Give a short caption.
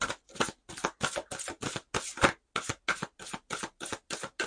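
A deck of oracle cards being shuffled by hand.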